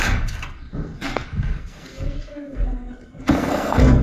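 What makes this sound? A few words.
knocks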